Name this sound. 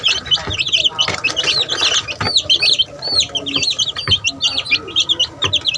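chicks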